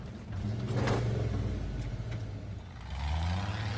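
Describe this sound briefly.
1985 Ford Bronco's engine running under load while driving off road.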